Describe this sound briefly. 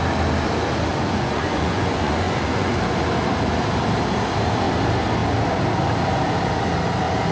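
Boeing 737-300's CFM56-3 jet engines at low taxi power, a steady even rumble and hiss as the airliner taxis past.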